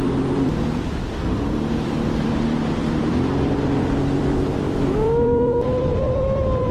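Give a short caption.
Jet ski engine running at speed over loud rushing wind and water.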